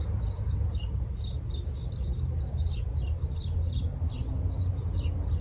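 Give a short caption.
Small birds chirping outdoors: many short, high chirps following one another, over a steady low background rumble.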